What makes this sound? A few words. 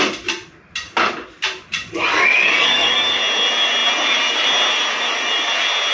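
air blower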